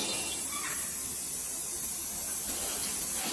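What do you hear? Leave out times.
Steady hiss of pressurised gas blowing through a refrigerator's copper capillary tube to flush it clean.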